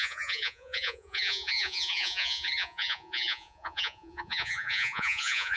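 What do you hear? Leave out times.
Birds calling and chattering: several loud, dense bursts of high-pitched calls with rows of quick, sharp chirps in between.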